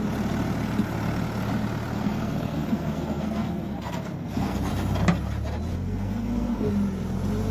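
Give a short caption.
Hidromek backhoe loader's diesel engine running under load, revving up and dropping back as it scoops and carries gravel.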